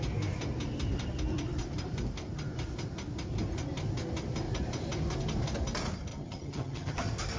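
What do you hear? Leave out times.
Ghost train car running along its track.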